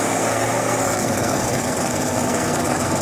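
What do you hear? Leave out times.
Turbocharged LS V8 drag car at full throttle in several short cut clips.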